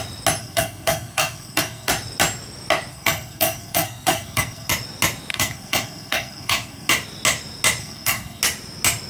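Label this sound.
hammer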